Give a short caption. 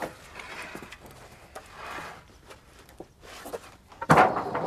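Footsteps and knocks on a corrugated sheet roof as a wooden plank is handled.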